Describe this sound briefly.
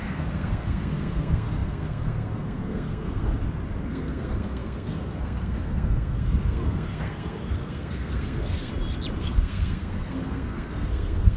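Steady low rumble of city traffic, with wind on the microphone. Faint bird chirps come and go.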